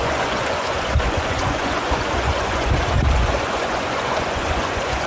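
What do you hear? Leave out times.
Shallow river water running and rippling over a rock bed, a steady hiss.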